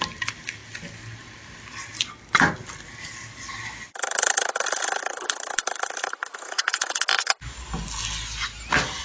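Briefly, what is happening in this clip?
Cooking sounds in several short cuts.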